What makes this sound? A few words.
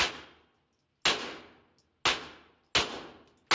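handgun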